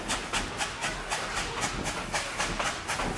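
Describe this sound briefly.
Narrow-gauge steam locomotive working along the track.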